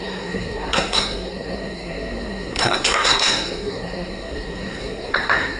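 Metal spoon clinking against a glass mixing bowl in three short bursts, about a second, three seconds and five and a half seconds in, as salt is added to the dry batter mix.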